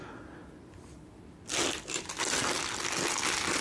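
A clear plastic bag crinkling as it is handled, starting a little before halfway after a near-silent pause.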